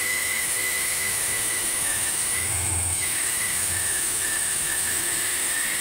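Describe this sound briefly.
Band saw resawing a thick board.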